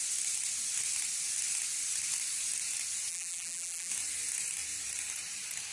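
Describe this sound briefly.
N-gauge model trains, including a TOMIX E231-series set, running on the track.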